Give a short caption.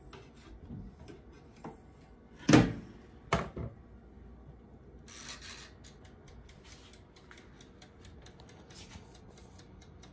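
Two sharp knocks.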